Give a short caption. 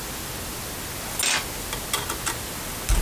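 Light handling noises of a circuit board and a thin jumper wire on a workbench: a few scattered sharp clicks and two short scrapes.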